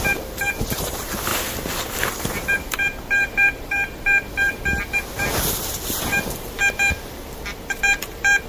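Metal detector signalling a buried metal target: short beeps of one steady pitch, about three or four a second, in several runs with pauses between.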